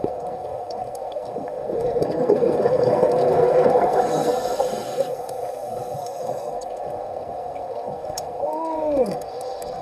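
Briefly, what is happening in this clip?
A scuba diver breathing through a regulator, heard underwater.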